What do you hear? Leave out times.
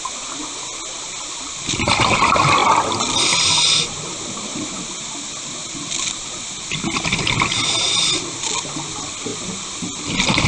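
Scuba diver breathing through a regulator underwater.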